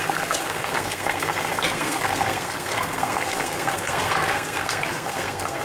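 Thin mango-and-mustard-oil broth bubbling at a boil in a steel kadai, with small pops and crackles. A spatula stirs the fried fish through it.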